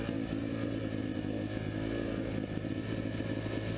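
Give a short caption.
Four-stroke single-cylinder Yamaha trail dirt bike engine running while riding along a dirt trail. Its pitch rises and falls several times as the throttle is worked and the gears change.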